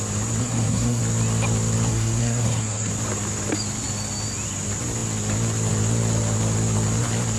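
Steady high-pitched chorus of insects, with a low steady hum beneath it and a single faint click a little before the middle.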